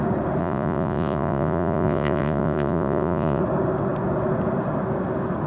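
Steady low drone of a distant engine, with a faint steady hum in it that fades about four and a half seconds in.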